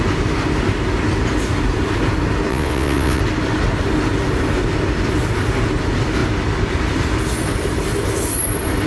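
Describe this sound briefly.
Freight train wagons rolling past, a loud, steady rumble of wheels on the rails.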